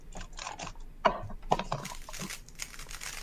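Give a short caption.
A 3x3 speed cube being turned quickly, most likely while it is scrambled for the next solve. The plastic layers make rapid clicks in several short flurries.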